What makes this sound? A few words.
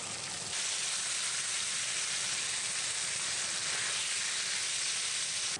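frying bacon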